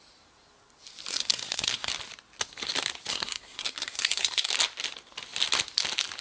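Clear plastic model-kit parts bag crinkling as it is handled and opened, starting about half a second in and going on as irregular crackles.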